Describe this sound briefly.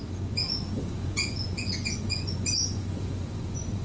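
Dry-erase marker squeaking on a whiteboard as a word is written.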